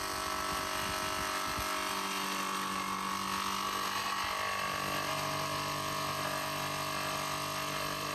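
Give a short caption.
Small 12 V DC motor-driven compressor and cooling fan running with a steady electric hum.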